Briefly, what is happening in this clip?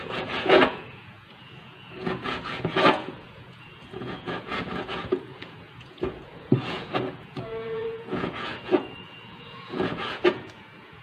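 Kitchen knife slicing raw pork on a plastic cutting board: repeated scraping strokes through the meat, with the blade knocking sharply on the board now and then.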